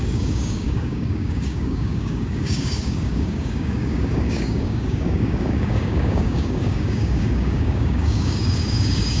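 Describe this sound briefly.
CSX double-stack intermodal freight cars rolling past at close range: a steady heavy rumble of steel wheels on the rails.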